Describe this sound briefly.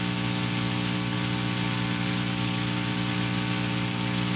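Steady electrical hum and buzz with a faint hiss from the audio setup, unchanging throughout, with no other sound on top.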